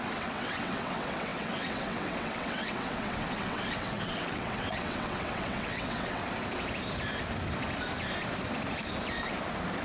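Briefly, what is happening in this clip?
Outdoor ambience.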